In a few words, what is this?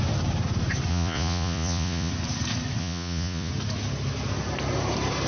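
engine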